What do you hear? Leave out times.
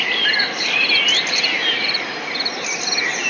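A looped nature-ambience track: small birds chirping over a steady, pulsing insect trill.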